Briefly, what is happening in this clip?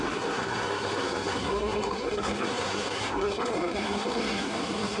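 Pillar drill press running and drilling into a workpiece clamped in a drill press vise: a steady motor hum with the noise of the bit cutting.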